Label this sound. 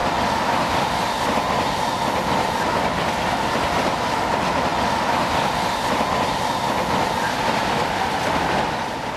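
level crossing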